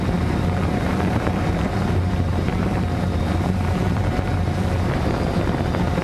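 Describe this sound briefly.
Multirotor drone's electric motors and propellers buzzing steadily, picked up by the camera mounted on it, with a low hum that swells now and then as it manoeuvres.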